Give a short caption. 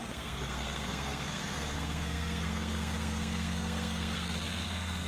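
SAME Laser 100 tractor's diesel engine running under load as it hauls a trailer piled with sugar cane.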